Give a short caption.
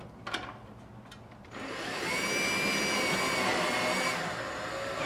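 Cordless drill driving a screw that fastens a light clip to the underside of a grow rack's flood tray: a few light handling clicks.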